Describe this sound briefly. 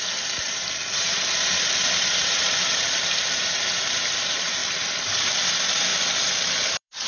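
Loud sizzling of chilli-marinated small pallathi fish as they go into hot oil and fry in a pan.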